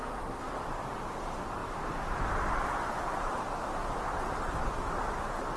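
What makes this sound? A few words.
wind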